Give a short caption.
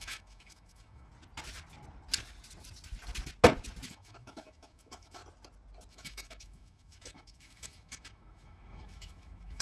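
Irregular knocks, clatters and bangs of furniture and wooden pieces being handled and moved out of a room.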